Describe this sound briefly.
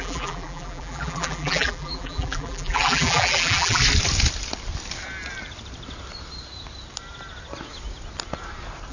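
A Nova Scotia duck tolling retriever splashing in a plastic tub of water.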